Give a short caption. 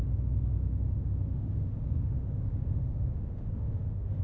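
MAN lorry's diesel engine and road noise heard from inside the cab as the truck pulls up to speed, the engine note dipping and shifting briefly a few times as it changes up through the gears.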